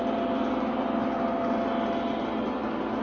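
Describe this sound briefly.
O gauge three-rail model train running on its track: a steady motor hum with the clatter of many box car wheels rolling over the rails, swelling slightly as the train passes close.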